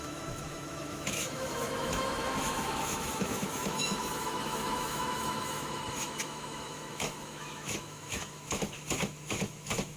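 Soft dough handling on a stainless steel worktop, then from about seven seconds in a quick run of sharp taps, two to three a second: a plastic dough scraper chopping a log of dough and striking the metal table.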